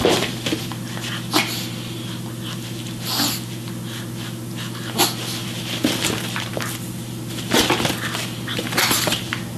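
Yorkshire terrier puppy playing with a plush toy: scattered short scuffles and noises from the dog at irregular moments, over a steady low electrical hum.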